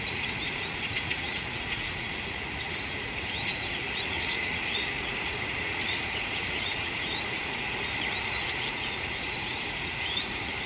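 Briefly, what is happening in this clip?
Steady outdoor chorus of insects, a continuous high-pitched trill.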